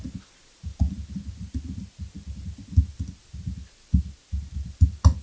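Typing on a laptop keyboard, heard faintly through the lectern microphone as irregular dull taps, with one sharper key click near the end.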